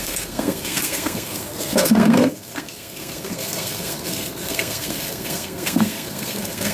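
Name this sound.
kitchen tap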